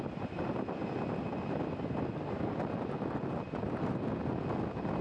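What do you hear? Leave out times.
Boeing 737-800's CFM56 turbofan engines on final approach: a steady jet rumble with a thin whine.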